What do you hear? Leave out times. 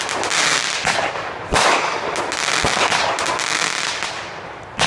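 Aerial fireworks going off in a rapid barrage of sharp bangs, one after another.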